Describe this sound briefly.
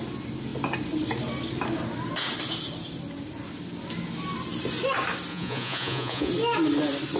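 Chopped tomatoes and masala sizzling in hot oil in an aluminium karahi, while a spatula scrapes and knocks against the bowl and pan rim.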